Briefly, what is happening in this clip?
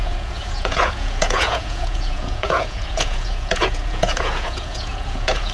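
Black plastic spatula stirring and tossing a shrimp and vegetable stir-fry in a stone-coated non-stick wok.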